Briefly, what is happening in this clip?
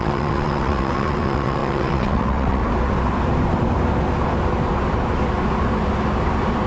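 Steady car running noise, engine and tyres on the road, heard from inside the cabin while driving through a road tunnel.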